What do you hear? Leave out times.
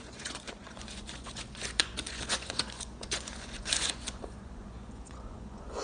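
Ice being bitten and chewed close to the microphone: irregular sharp crunches in clusters, with short pauses between bites.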